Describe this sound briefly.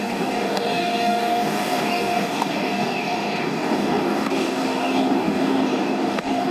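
A JCB tracked excavator's diesel engine and hydraulics running steadily as its upper body swings round.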